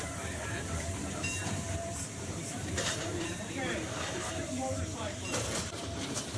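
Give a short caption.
Steam cog railway train running, heard from a coach window: a steady rumble and rattle of the wheels on the track.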